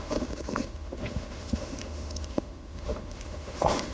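Two men sipping and swallowing beer from tasting glasses: a scatter of soft slurps, gulps and little mouth clicks. Near the end comes one loud 'Oh'.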